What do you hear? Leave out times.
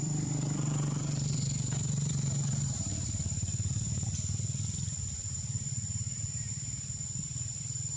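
An engine running steadily.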